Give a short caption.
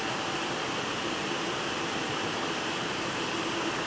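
Washtec gantry car wash working over a car, making a steady loud rushing noise with a faint machine hum beneath it.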